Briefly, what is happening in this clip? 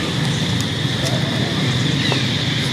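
Outdoor forest ambience: a steady high insect buzz.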